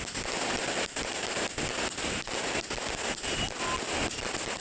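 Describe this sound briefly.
Aerial fireworks going off in rapid succession: a dense, continuous run of sharp pops and crackles as shells launch and burst one after another.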